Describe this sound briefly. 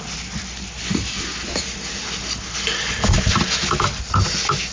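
Paper towel rubbing and wiping ink off a stippled horn surface.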